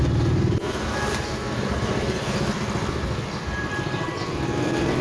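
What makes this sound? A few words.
ambient rumble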